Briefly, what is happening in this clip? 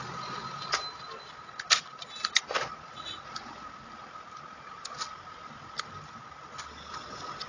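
Sharp little clicks and taps of plastic and small parts as the opened Jio Phone F271i is handled and its keypad circuit board lifted out, a few at a time, over a steady background hum with a constant high whine.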